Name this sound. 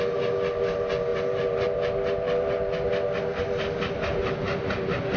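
steam locomotive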